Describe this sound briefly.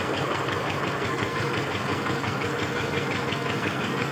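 Engine-driven screw oil expeller pressing mustard seed: the drive engine runs steadily under load with a fast, even pulsing, and the press grinds without a break or change in speed.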